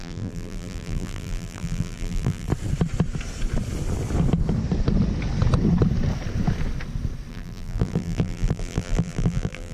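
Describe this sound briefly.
Mountain bike descending a rocky gravel downhill trail: tyres crunching over loose stones and the bike rattling over constant small bumps, with heavy wind buffeting on the microphone.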